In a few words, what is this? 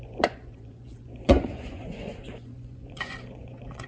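fork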